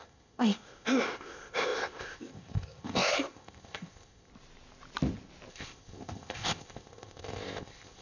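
A man groaning and grunting in short bursts, about half a second in and again about three seconds in, with a couple of sharp knocks in between.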